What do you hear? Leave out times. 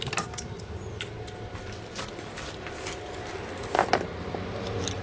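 Metal hand tools, pliers among them, clinking against each other and the wooden tool board as they are hung on nails: scattered sharp clicks.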